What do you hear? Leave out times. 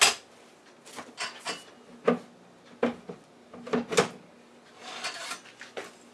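A metal utensil clinking and scraping against a wire air-fryer rack as salmon fillets are turned over.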